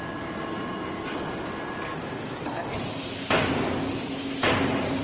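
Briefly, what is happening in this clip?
Lathe machining with a steady whine.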